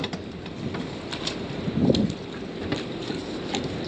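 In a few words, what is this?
fish splashing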